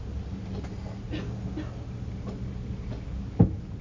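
Passenger train carriage rolling slowly, heard from inside: a steady low hum and rumble with a few light knocks, then two sharp knocks about half a second apart near the end as the wheels cross a rail joint.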